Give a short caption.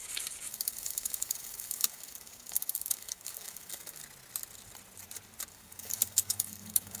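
Kitchen cloth rubbing and scraping at old sticker residue on a hard plastic toy car body, with fingertips picking at the surface: irregular small scratches and clicks.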